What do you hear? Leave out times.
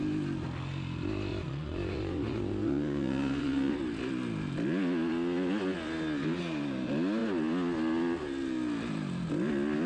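Motocross dirt bike engine revving up and dropping again and again as the rider throttles on and rolls off.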